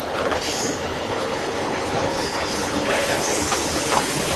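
Running noise of a JR East 201 series electric commuter train, heard from inside a passenger car: a steady rumble of wheels on rails with thin, steady whining tones over it.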